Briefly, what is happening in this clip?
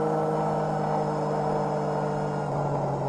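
Motorcycle engine heard from an onboard camera, running steadily.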